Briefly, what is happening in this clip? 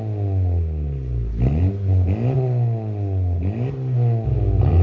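A 2020 Honda Civic RS Turbo's 1.5-litre turbocharged four-cylinder is blipped over and over while the car stands still, heard through an aftermarket catback exhaust with dual exits.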